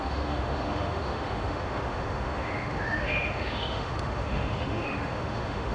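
Outdoor ambience with birds chirping on and off: short high chirps repeating every half second or so and a few lower twittering phrases, over faint steady background noise with a low hum.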